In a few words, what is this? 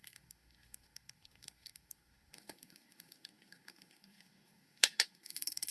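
plastic bag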